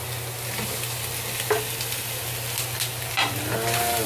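Shrimp and onions sizzling as they fry in oil in a nonstick wok, stirred with a wooden spatula that knocks against the pan a few times.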